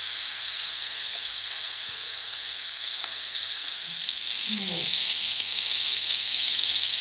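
Chicken breast sizzling as it fries in hot olive oil in a pan, a loud, steady hiss that grows somewhat louder about four and a half seconds in.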